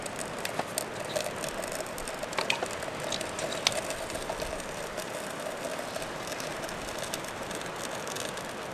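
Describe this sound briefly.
A small fire of kindling and birch bark crackling.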